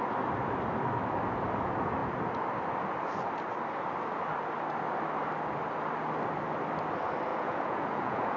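Steady outdoor background rush with a faint hum, even in level throughout and without any distinct event.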